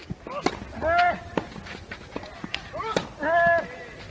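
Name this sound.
tennis shot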